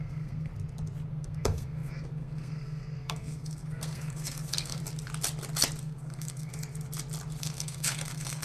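Shiny trading-card pack wrapper being torn open and crinkled by hand, in a string of crackles from about three seconds in, over a steady low hum.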